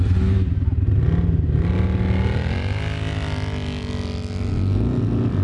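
Polaris RZR side-by-side engines running, with a second RZR driving past about three and a half seconds in, its engine pitch falling as it goes by and pulls away.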